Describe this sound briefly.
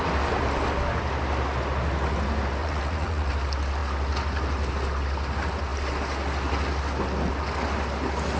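Sea surf washing against the rocks, with wind noise on the microphone.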